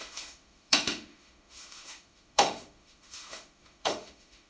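Small steel trowel scooping wet fibred earth-lime plaster from a bucket and slapping it onto a wooden float: about four sharp scraping strokes, roughly a second or so apart, with softer scuffs between.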